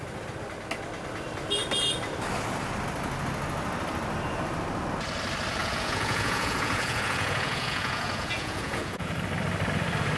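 Roadside traffic noise, with vehicles passing and a short horn toot about two seconds in; the traffic swells louder from about five and a half seconds in.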